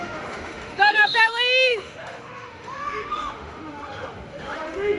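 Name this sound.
referee whistle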